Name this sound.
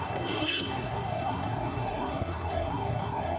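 siren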